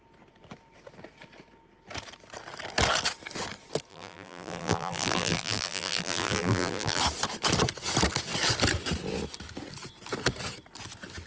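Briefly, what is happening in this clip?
Plastic wrapper of a hockey card pack crinkling and tearing as it is opened and handled.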